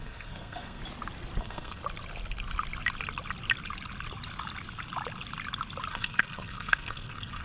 Wandern nach der Krummenalp
Wandern in Richtung Krummenalp und Restipass, noch fast eben, kein Aufstieg im Moment, Wetter ideal, nicht zu heiss und trocken